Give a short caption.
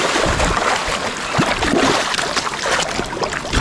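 A hooked steelhead splashing and thrashing in shallow water as it is landed at the river's edge, with irregular splashes and knocks over the steady rush of the river.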